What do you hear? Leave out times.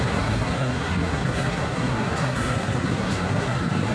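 A motor vehicle's engine idling steadily, a low even hum.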